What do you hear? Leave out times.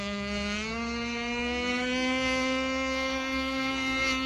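Small two-stroke gas engine of a 4-foot RC speedboat running at high speed.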